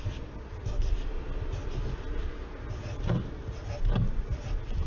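Pencil writing digits on paper: a series of faint short scratching strokes, with two louder knocks a little after three and four seconds in.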